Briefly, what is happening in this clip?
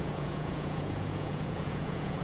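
A motor vehicle's engine running steadily at road speed, with wind and road noise.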